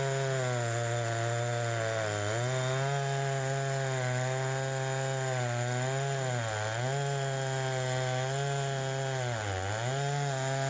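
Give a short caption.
Huztl MS660-clone two-stroke chainsaw in a chainsaw mill, ripping a large cherry log at full throttle.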